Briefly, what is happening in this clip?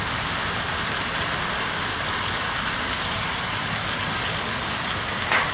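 Food sizzling in a wide, lidless pan over a wood gas stove.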